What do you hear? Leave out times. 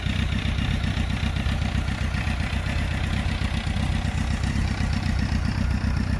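2004 Kawasaki ZX-10R's inline-four engine through a road-legal aftermarket Beet Nassert muffler.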